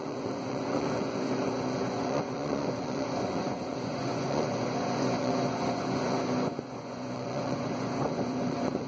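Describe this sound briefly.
Outboard motor running steadily as it pushes a small aluminium boat along a river, its pitch shifting a few times as the throttle changes. Wind on the microphone and rushing water lie underneath.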